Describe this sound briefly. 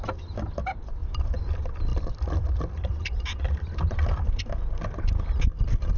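Eurasian siskins feeding at a wooden bird table: many irregular sharp clicks and taps of beaks pecking seed and feet landing on the wood and the seed dish, over a steady low rumble.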